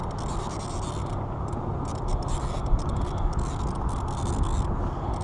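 Spinning fishing reel being cranked, a scraping mechanical sound with clusters of quick clicks, over a steady low rumble.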